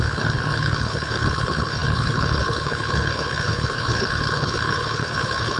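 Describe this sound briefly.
Inverter air conditioner's outdoor-unit compressor running steadily: a low hum with a faint whine above it. It is pumping up head pressure during a compression test.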